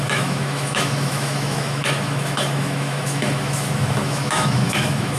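Wooden spoon stirring squid and vegetables in coconut milk in an aluminium wok, knocking against the pan about six times, over a steady low hum.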